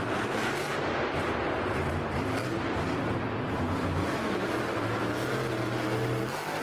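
Dragon monster truck's engine running loud and hard under throttle, a steady dense mechanical sound that shifts in pitch and eases slightly near the end.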